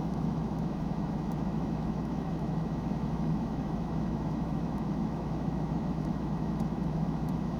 Soundscapes > Other
inside of my freezer
sounds like a delta flight own sound recorded with iphone 16 pro voice memos app
freezer, fridge, ice